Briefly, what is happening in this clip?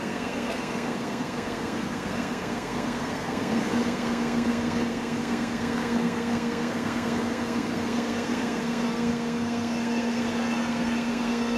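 Arlanda Express electric train in an underground station, pulling out from the platform.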